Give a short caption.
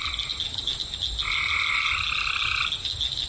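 Frog chorus at a pond.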